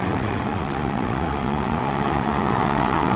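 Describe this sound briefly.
City bus driving past close by.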